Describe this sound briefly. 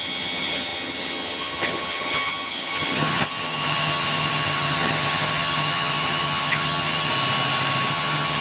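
Woodworking spindle shaper running steadily with a constant whine.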